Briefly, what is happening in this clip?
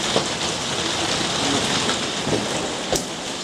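Steady rain falling on garden foliage, plant pots and a wet paved path, with scattered sharper drops.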